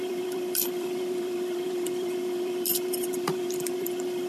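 Small metal gun parts and screws being handled during pistol disassembly: a couple of brief brushing scrapes and one sharp metallic click about three and a half seconds in, over a steady low hum.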